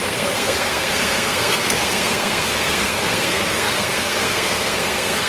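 Steady rushing hiss of a Boeing 777-300ER cockpit, made by the air-conditioning airflow and the engines running at idle as the aircraft taxis.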